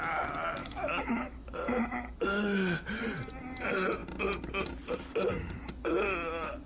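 Men's short grunts and strained vocal noises of exertion from a hand-to-hand fight, several in a row with pauses between them.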